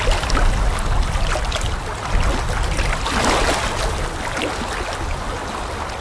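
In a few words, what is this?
water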